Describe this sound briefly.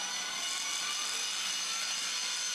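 Bench grinder with a coarse wheel grinding a steel pry bar, sparks flying.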